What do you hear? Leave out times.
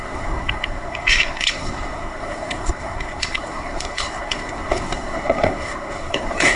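Plastic alternator belt cover being handled and seated by gloved hands: scattered light clicks and taps of plastic.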